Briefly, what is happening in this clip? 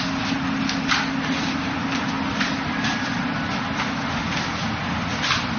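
Wing Chun gor sau sparring: irregular sharp slaps and taps of forearms and hands meeting as the two partners strike and block, over a steady rushing background noise.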